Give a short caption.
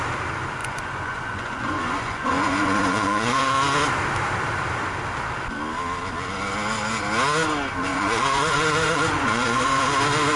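Two-stroke Suzuki RM250 motocross bike ridden hard, its engine revving up and easing off again and again as it accelerates through the gears.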